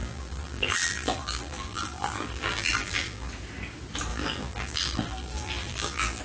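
Wet mouth sounds of eating saucy chicken wings: irregular smacks, clicks and sucking as sauce is licked off the fingers between chews.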